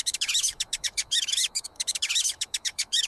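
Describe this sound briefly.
A few short hisses from an Argentine red tegu.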